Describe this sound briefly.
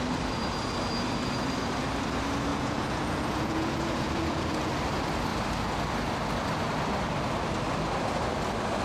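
Steady city road traffic from cars and buses, with engine tones rising as vehicles pull away and a few swells of tyre noise as vehicles pass.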